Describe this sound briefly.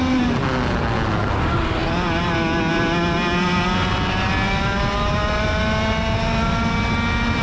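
Vortex ROK VLR 100cc two-stroke kart engine at full throttle, heard onboard.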